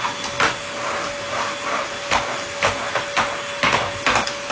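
Corded stick vacuum cleaner running with a steady motor whine, with about ten irregular sharp clicks and knocks.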